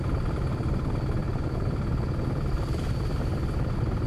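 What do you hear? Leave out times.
Engine and road noise of a moving vehicle, heard from on board, steady and loud with wind rushing over the microphone; a few brief swells of hiss come and go.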